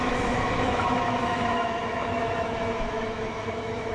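High Capacity Metro Train, a new electric suburban train, passing with a steady whine over rail and wheel noise, fading as its last car goes by.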